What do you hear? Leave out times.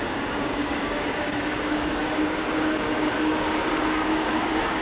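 ET2M electric commuter train coming closer and running past, growing steadily louder over a rumble of wheels on rail.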